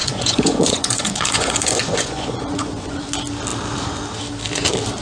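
Craft knife picking and scraping at tape on the plastic cover sheet of a diamond-painting canvas, making scattered light clicks and crinkles.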